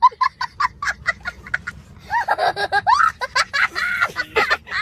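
High-pitched giggling laughter: a quick run of short, rapid bursts, then longer squealing, wavering laughs from about two seconds in.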